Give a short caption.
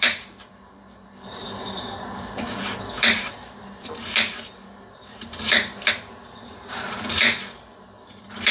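Kitchen knife chopping peeled potatoes on a wooden cutting board.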